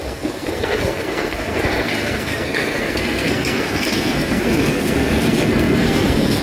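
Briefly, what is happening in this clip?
Steady outdoor rumble and hiss.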